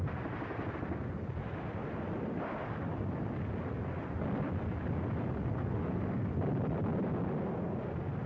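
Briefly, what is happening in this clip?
Battle sounds on an old film soundtrack.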